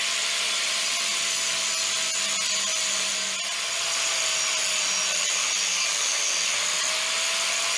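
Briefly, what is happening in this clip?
INGCO angle grinder running steadily with an abrasive disc grinding the edge of a leaf-spring steel machete blade: a high whine over a hiss of grinding, its pitch wavering slightly as the disc bears on the steel.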